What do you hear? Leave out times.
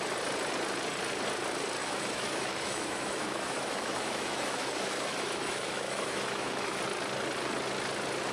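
Westland Wasp helicopter running steadily on deck, its turbine and rotors making a loud, unbroken noise with a thin high whine over it.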